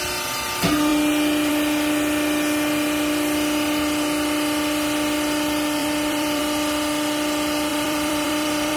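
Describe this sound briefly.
Vertical hydraulic clothing baler's electric motor and hydraulic pump running with a steady hum.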